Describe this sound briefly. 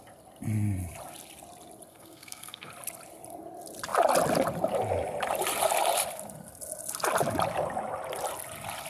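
Stand-up paddleboard paddle stroking through lake water.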